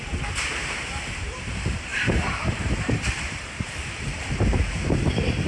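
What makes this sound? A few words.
wind noise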